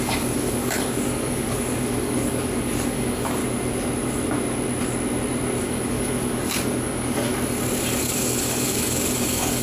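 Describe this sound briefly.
Steady mechanical hum with a thin high tone above it, and scattered short crunches and clicks as a white-tailed deer chews carrots taken from the hand.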